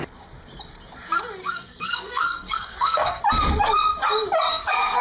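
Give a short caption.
A small dog whining and yipping excitedly in a rapid string of short, high cries that rise and fall, greeting its returning owner.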